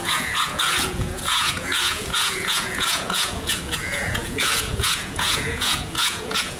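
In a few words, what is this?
knife sharpening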